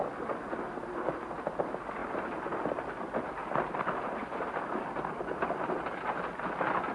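Fast hoofbeats and rattling wheels of a horse-drawn buggy going at speed: a dense, loud clatter that drops away sharply near the end.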